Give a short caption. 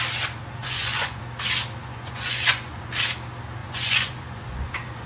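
Brush strokes sweeping grit and metal filings across the garage floor.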